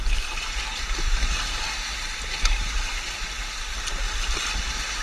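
Rushing whitewater of the Bhote Koshi river churning around a raft: a steady rapids hiss with a low rumble underneath, and a sharp knock about two and a half seconds in.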